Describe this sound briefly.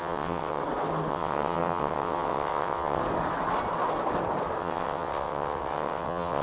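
Steady rolling noise of an e-bike riding along a rough concrete lane, with tyre rumble and wind rushing past.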